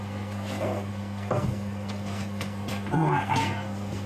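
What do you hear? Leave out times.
Kitchen clatter of utensils, plates and pans being handled during food preparation.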